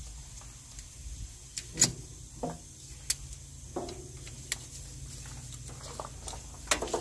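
Hand tools and metal parts clinking and knocking as they are handled, about half a dozen sharp, irregular knocks, over a low steady hum.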